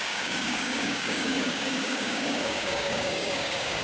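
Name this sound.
jigsaw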